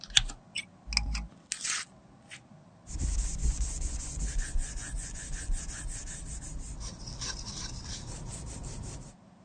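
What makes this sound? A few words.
liquid pouring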